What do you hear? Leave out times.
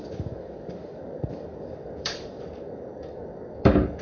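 Irregular light knocks and clicks of a person moving through a room while carrying the camera.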